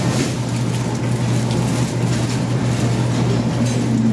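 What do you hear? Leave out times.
A steady, loud low hum of background room noise, with a few faint crunches and clicks as crispy fried chicken is bitten and eaten.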